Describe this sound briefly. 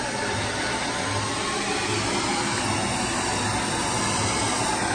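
DryBar Buttercup hair dryer running steadily, blowing air through hair worked over a round brush. The rush of air rises and falls slightly in loudness as the dryer moves around the head.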